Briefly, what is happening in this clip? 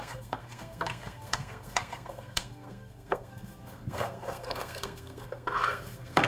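Hands taking the nuts off and working the metal side cover free of a Makita DPC7311 cut-off saw: scattered light metallic clicks, scrapes and rubbing.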